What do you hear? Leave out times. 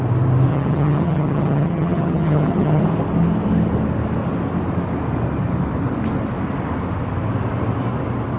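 Steady street traffic noise from cars on a busy multi-lane road, with the indistinct chatter of people nearby.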